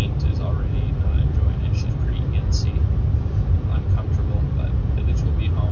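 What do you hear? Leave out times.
Steady low road and engine rumble inside a car's cabin at highway speed.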